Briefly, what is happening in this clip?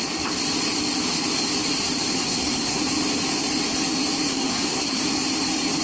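Horizontal bandsaw mill running steadily while sawing a neem log: a constant high whine over a low hum, unchanging throughout.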